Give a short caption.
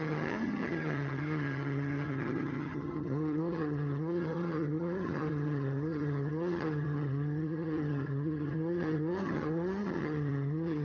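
Snowmobile engine working hard through deep powder, its revs rising and falling continuously with the throttle.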